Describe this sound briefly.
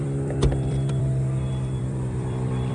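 Mercedes-Benz GLS 450 tailgate opening.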